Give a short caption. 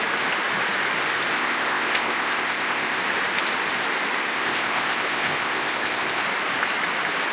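Steady rain falling on leaves and trees: an even hiss with scattered ticks of single drops.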